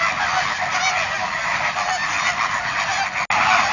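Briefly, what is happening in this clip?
A large flock of greater flamingos calling continuously: a dense, steady chorus of many overlapping honking calls.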